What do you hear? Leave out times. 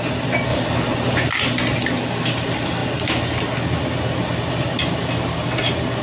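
Light metallic clicks and taps from hands handling the wire terminals and spade connectors on an electric stove's heating element.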